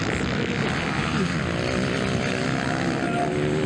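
Motocross bike engines from a 230 cc class race running hard, their pitch rising and falling as the throttle is opened and closed. From about one and a half seconds in, one bike's engine stands out clearly, revving up and down.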